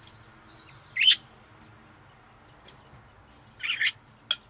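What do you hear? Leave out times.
Budgerigar calling.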